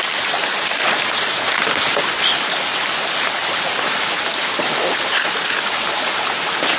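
Steady rushing noise broken by scattered sharp snaps and cracks, with a cluster of them about one and a half seconds in.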